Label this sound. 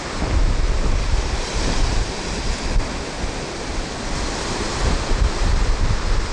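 ocean waves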